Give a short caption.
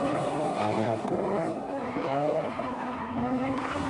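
Mk3 Toyota Supra inline-six and Ford Mustang GT V8 doing donuts together, engines revving up and down over and over with tires skidding on the pavement.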